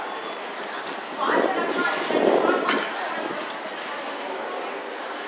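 Busy street ambience with the voices of passersby. A louder voice or burst of voices stands out from about one to two and a half seconds in.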